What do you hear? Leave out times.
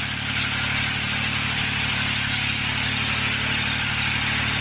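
Small tractor engine running steadily while pulling a rear-mounted implement through the soil, its note shifting slightly a couple of times.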